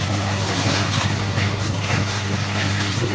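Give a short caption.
A steady low mechanical hum over a soft hiss and a few faint crackles from charcoal embers under a whole carp grilling on a bamboo skewer.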